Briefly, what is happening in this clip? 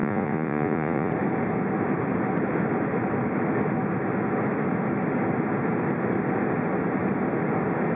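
Steady cabin noise of a Boeing 767-400ER on final approach and landing: its General Electric CF6 turbofan engines and the rushing airflow, heard from inside the cabin, holding an even level throughout.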